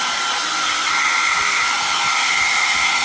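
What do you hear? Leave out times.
Handheld electric hair dryer running steadily, blowing air over a towel-wrapped kitten: a constant rushing hiss with a steady high whine.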